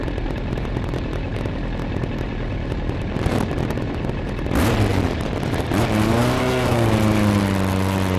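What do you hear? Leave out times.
Motorcycle engines idling steadily.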